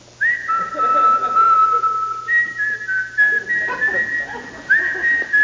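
A person whistling a slow tune of long held notes, some of them starting with a quick upward slide.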